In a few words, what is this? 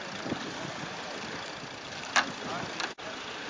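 voices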